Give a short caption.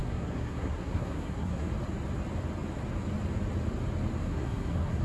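Steady road noise inside a moving car on a rain-soaked road.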